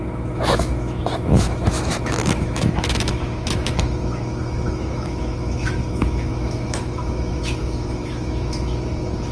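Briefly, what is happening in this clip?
Aquarium equipment humming steadily and low, with a few scattered clicks and knocks.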